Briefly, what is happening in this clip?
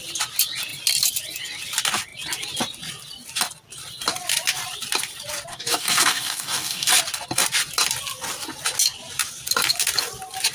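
Hands kneading crumbly cooked semolina dough for gulab jamun on a steel plate: faint, irregular squishing and scraping with scattered light clicks.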